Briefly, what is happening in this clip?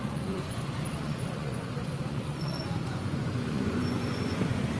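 Steady low rumble of motorcycle and car engines in slow, congested city traffic, heard from among the motorbikes.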